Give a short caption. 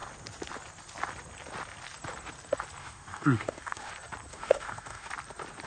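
Footsteps of a hiker walking over a rough, uneven trail.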